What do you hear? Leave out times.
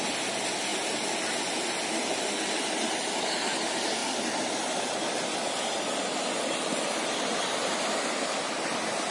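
Steady rushing splash of a lake fountain aerator throwing water up.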